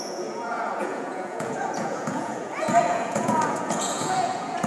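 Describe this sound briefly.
A basketball dribbled on a hardwood gym floor, with players and spectators calling out, all echoing in the large gym.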